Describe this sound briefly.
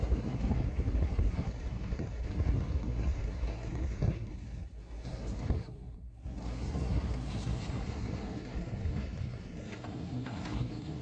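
An engine idling steadily.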